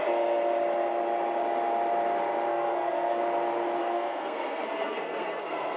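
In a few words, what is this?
horn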